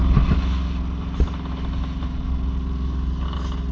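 A boat's engine running steadily with a low drone, with one short knock about one and a half seconds in.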